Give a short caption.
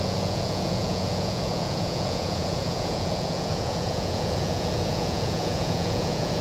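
Engine and propeller noise of a single-engine propeller plane heard inside the cabin, a steady drone on final approach.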